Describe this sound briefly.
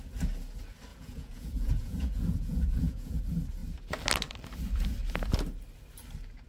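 Scrubbing a stainless steel kitchen sink with a sponge: irregular rubbing noise with sharp knocks on the metal several times.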